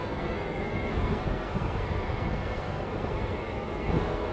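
Steady low rumble of heavy lifting equipment running during a tandem crane pick, with a machine's warning alarm giving three long, evenly spaced high beeps.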